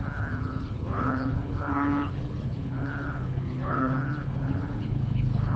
Some day after heavy rain, there is less activity of the frogs in the neighbouring fields, still accompanied by motor sounds from the nearby Halang Rd with tricycles, cars and motorcycles. Palakang bukid is the filipino name of this frog.
Laguna, Philippines, 17 July